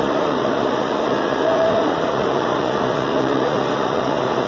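Steady noise with a faint hum, even throughout, with no distinct events.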